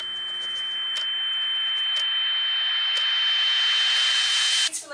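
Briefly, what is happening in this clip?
Film sound-design riser.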